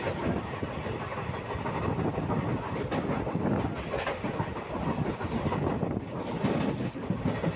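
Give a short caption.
Passenger express train running at high speed, heard from one of its own coaches through an open window: steady rushing wheel and wind noise with the clickety-clack of wheels over rail joints and points.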